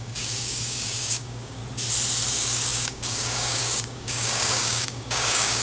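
Airbrush spraying a light mist of paint in five hissing bursts of about a second each, with short pauses between, over a steady low hum.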